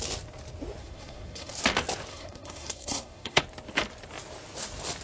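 Camping gear being handled: a string of light knocks and clatters with rustling between them, as a folding plastic crate and other gear are lifted and moved.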